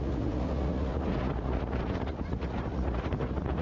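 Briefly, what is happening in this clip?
Heavy wind buffeting the microphone on a speeding Shotover jetboat, a steady loud rush that covers the boat's engine and the water.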